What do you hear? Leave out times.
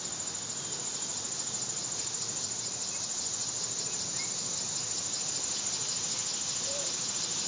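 A steady, high-pitched insect chorus.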